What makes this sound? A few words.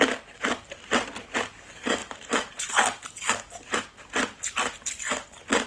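ice chewing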